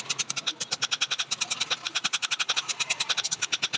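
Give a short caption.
Hand hammer striking a steel knife blank cut from an old file on a steel anvil block.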